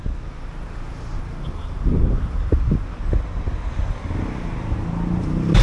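Street traffic: a car passing on the road, with a low wind rumble on the microphone that turns much louder suddenly near the end.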